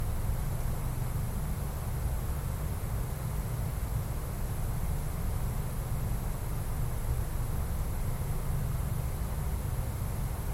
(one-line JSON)
{"title": "Ascolto il tuo cuore, città. I listen to your heart, city. Several chapters **SCROLL DOWN FOR ALL RECORDINGS** - Easter Stille Nacht 433 in the time of COVID19 Soundscape", "date": "2020-04-13 03:34:00", "description": "\"Easter Stille Nacht 4'33\" in the time of COVID19\" Soundscape\nChapter LXIII of Ascolto il tuo cuore, città. I listen to your heart, city\nMonday April 13th 2020. Fixed position on an internal terrace at San Salvario district Turin, thirty four days after emergency disposition due to the epidemic of COVID19.\nStart at 3:34 a.m. end at 3:39 a.m. duration of recording 4’33”", "latitude": "45.06", "longitude": "7.69", "altitude": "245", "timezone": "Europe/Rome"}